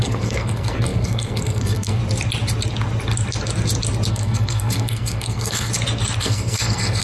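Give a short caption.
A cat licking a lickable puree treat from the tip of a squeeze tube: faint wet licking clicks in quick irregular runs, with a few louder crackles.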